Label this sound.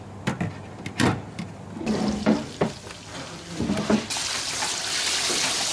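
deep fryer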